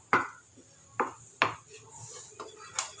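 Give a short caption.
Wooden spatula stirring thick ginger-sugar syrup in a metal pot, knocking and scraping against the pot's sides and bottom at irregular intervals.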